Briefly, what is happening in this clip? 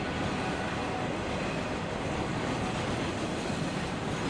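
CSX intermodal freight cars, trailers and double-stack containers on well cars, rolling past close by: a steady, loud rumble of wheels on rail with clickety-clack over the joints.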